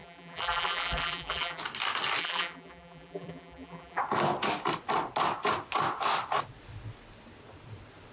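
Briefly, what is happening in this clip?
Roasted peanuts poured out and clattering onto a wooden cutting board.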